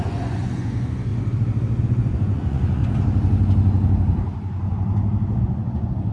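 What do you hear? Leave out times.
Cars passing on a town street.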